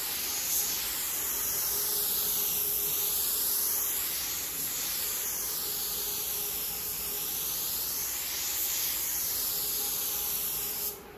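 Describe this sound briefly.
Compressed-air paint spray gun hissing steadily while spraying white paint onto a steel cabinet.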